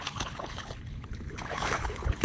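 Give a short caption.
Choppy shallow bay water sloshing and splashing right at a microphone held at the surface as a landing net is dipped in to land a hooked speckled trout.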